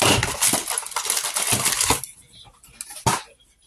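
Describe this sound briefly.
Action-figure packaging being opened and handled.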